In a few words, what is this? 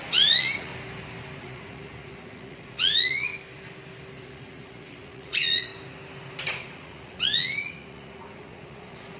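canary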